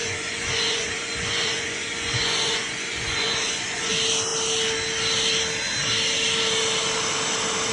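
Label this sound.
handheld vacuum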